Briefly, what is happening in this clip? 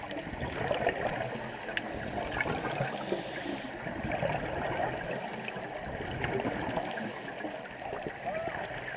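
Muffled underwater gurgling and bubbling from scuba divers' exhaled air and regulators, running on without pause.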